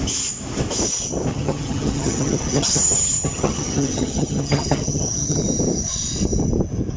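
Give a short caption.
LNER Class 800 Azuma train moving off along the platform: a steady rumble of wheels on rail with high whining and squealing tones, and several sharp clacks as the wheels cross rail joints.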